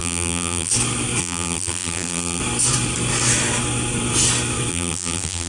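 Felt-tip marker writing on paper: a handful of short strokes spaced about a second apart, over a faint steady low hum.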